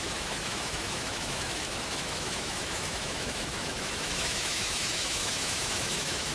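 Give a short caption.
Steady rain falling, a dense even hiss.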